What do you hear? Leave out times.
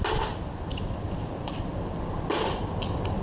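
Light metallic clicks and clinks of spent .45 ACP brass cases being worked loose by hand.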